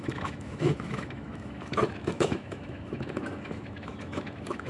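Packing tape being cut and peeled off a cardboard box: irregular scraping, crinkling and short knocks of tape and cardboard being handled.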